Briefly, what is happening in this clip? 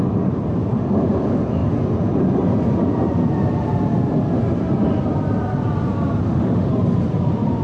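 Vienna U-Bahn metro train pulling into an underground station and braking to a stop. A loud rumble of wheels and running gear gradually eases.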